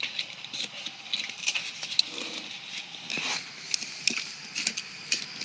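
Irregular light clicks, taps and rustles from hands and a small knife working on a pumpkin, with a faint steady high-pitched sound in the background.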